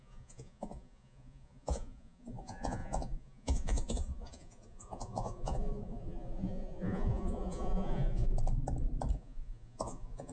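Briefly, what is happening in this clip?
Typing on a computer keyboard: irregular runs of key clicks with short pauses between words.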